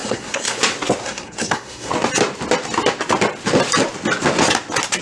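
Presents being unwrapped and handled: irregular crinkling of wrapping and packaging, with many small clicks and taps.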